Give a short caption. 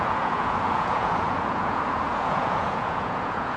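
Road traffic passing on a multi-lane street.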